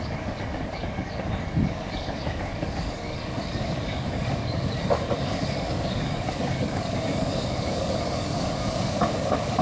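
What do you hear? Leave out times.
A 15-inch-gauge miniature steam train, the locomotive Hurricane, rumbling over a road level crossing, with a few clicks as it approaches.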